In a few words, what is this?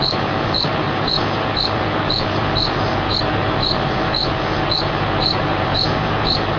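cricket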